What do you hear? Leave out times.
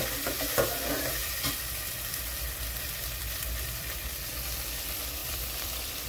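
Green peas sizzling as they fry in hot ghee and oil in an aluminium pot.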